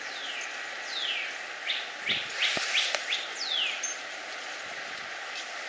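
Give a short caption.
A bird calling from the trees.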